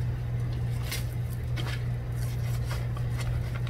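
Soft rustling of cloth and a fabric project bag being handled, a few faint brushes over a steady low electrical hum.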